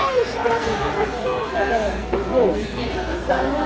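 Indistinct chatter of several voices talking over one another, with no clear words.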